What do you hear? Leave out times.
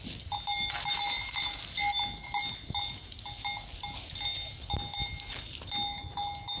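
A metal goat bell clanking on and off as a goat moves its head while grazing, with short pauses.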